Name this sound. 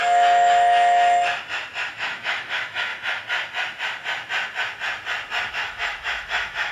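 model locomotive sound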